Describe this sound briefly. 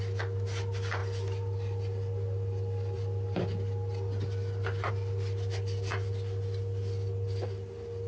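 Scattered light clicks and knocks as wooden jig parts with plastic roller wheels and bolts are handled and set down on a wooden tabletop, over a steady low hum.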